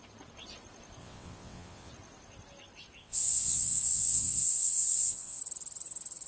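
Insects chirring: a high, rapidly pulsing buzz starts suddenly about three seconds in, is loudest for the next two seconds, then carries on a little softer. Before it there is only a faint, thin, steady high tone over low outdoor rumble.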